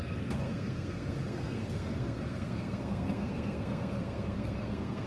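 Steady low rumble of a large workshop hall, from ventilation and running machines, with a faint steady hum above it.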